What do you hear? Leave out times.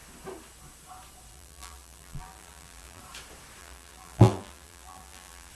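Sporadic knocks and bumps from children moving at their desks.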